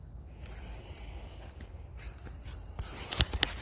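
Footsteps through grass with rustling as the phone is handled, and a low steady rumble underneath; a few sharper scuffs or clicks come about three and a half seconds in.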